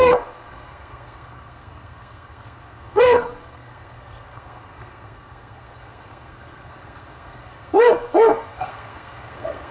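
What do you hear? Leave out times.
A dog barking in short single barks and quick pairs, about sixteen at uneven intervals.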